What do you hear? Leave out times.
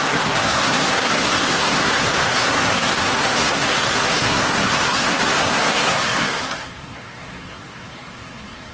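Small mountain stream rushing over rocks, a steady rush of water.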